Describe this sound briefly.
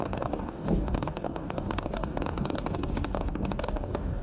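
Car driving over rough, cracked and patched asphalt, heard from inside the cabin: a steady low rumble of tyre and road noise with a dense, rapid crackle.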